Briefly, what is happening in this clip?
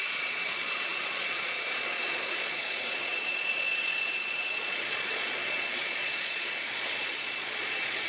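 Boeing 747-400's four Rolls-Royce RB211 turbofan engines at taxi power as the jet rolls past.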